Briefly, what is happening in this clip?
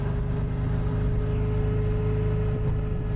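1992 Bobcat 440B skid steer loader engine running steadily as the machine drives and works its loader arms.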